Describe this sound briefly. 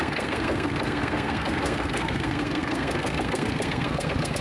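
Jiangdong ZH1115 single-cylinder, four-stroke direct-injection diesel running at idle, with clattering injection ticks.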